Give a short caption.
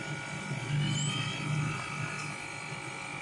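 Steady electric motor hum with constant high whining tones.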